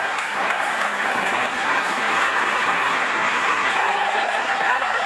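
Audience applauding steadily, with some voices mixed in.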